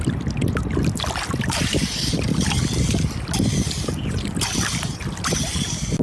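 A hand sloshing and splashing in shallow seawater while feeling through the sand for clams, with short splashy clicks over a steady rumble of wind buffeting the microphone.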